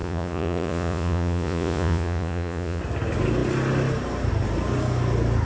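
A small motor scooter's engine running as it rides slowly past through a busy market aisle, growing louder toward the end, over the chatter of people around.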